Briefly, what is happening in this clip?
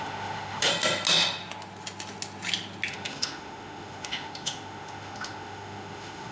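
A few light clicks and knocks.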